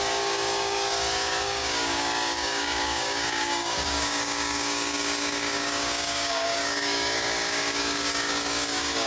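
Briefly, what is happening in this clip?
Corded electric dog clippers fitted with a #7 blade running with a steady hum as they clip a Lhasa Apso's coat.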